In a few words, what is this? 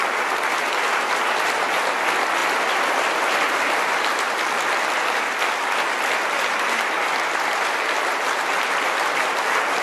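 applause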